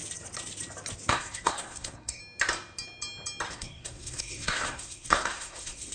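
Metal spoon stirring diced potatoes and peppers in a steel roasting pan: irregular scrapes and clinks of spoon on pan, some of them ringing briefly.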